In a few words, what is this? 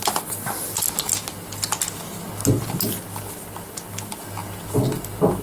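hairdryer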